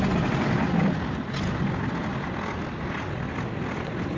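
An engine running steadily, a low rumble under a broad noise, a little louder in the first second or so.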